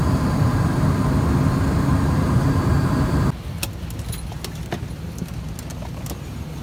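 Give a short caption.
Steady low drone of an airliner cabin with its engines running.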